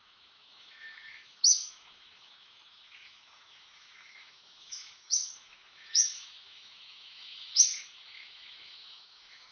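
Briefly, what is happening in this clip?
Forest ambience.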